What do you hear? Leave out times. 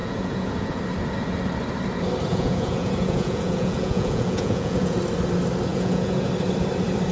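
Diesel engine and threshing machinery of a Kubota DC-105X rice combine harvester running steadily under load, with a strong steady hum.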